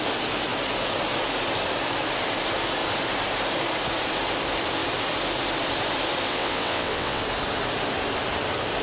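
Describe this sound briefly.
Steady cockpit noise of an L-39 Albatros jet trainer in flight, heard from inside the canopy: its turbofan engine running and air rushing past, an even hiss that stays at the same level throughout.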